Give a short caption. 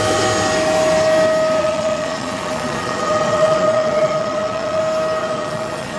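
John Deere 8400 tractor and 1990 air seeder running at a standstill, a loud steady machine noise with a constant high whine over it.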